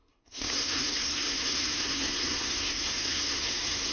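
Bosch GSR 120-LI 12 V cordless drill/driver running steadily under load in first gear, driving a thick screw into a block of wood with its clutch at the top setting of 20. It starts about half a second in.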